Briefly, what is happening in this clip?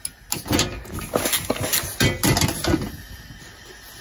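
Handling sounds of sewing work at a pressing surface: fabric rustling and light clicks.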